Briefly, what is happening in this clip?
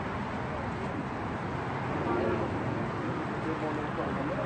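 Steady hum of city street traffic.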